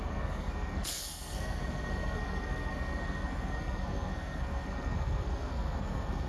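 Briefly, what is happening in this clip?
Cummins ISC diesel engine of a grapple truck running steadily to power the hydraulic grapple boom as it swings and lowers, with a steady high whine over the low engine rumble.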